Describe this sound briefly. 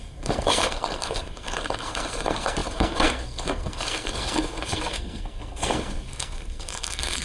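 A 2014-15 Panini Select Basketball hobby box being torn open and its foil card packs pulled out and handled, crinkling and rustling, with sharper rips now and then.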